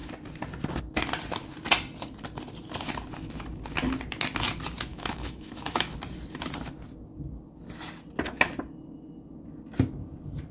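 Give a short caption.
Packaging being torn open and crinkled, with trading cards being handled and shuffled.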